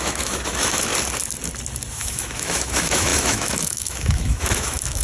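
Crinkling and rustling of a bag of Cheerios being handled as the cereal is shaken out, with a few low bumps about three and a half seconds in.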